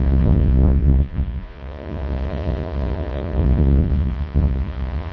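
A heavy vehicle engine idling steadily, with wind rumbling on the microphone; the wind eases briefly about a second in.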